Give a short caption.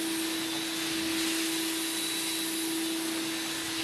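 Carpet-cleaning wand of a truck-mounted hot-water extraction machine, sucking air and water out of the carpet as it is pulled across it in repeated strokes. A steady whine runs under a rushing hiss that swells with each stroke.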